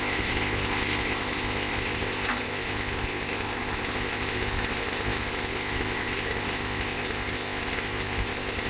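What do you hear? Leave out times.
Steady road-traffic noise with vehicle engines running, heaviest in the low end.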